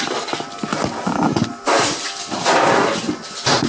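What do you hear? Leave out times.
Close-up handling noise: a few sharp clicks and several short rustling swells, as the camera is bumped and moved.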